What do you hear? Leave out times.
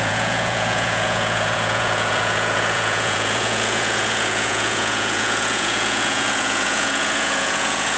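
Compact Kubota tractor's diesel engine running steadily while it drives a rotary tiller through a wet rice paddy.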